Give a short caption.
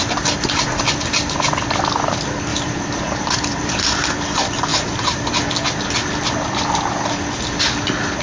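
Raccoons eating crackers: irregular crisp crunches and clicks as the crackers are chewed.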